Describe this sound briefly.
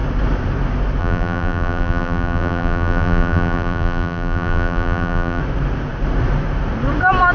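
Car cruising at about 30 mph, heard from inside the cabin as a steady low road and engine rumble.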